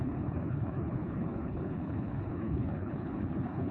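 Niagara Falls' water pouring down in a steady, deep rushing roar, even and unbroken.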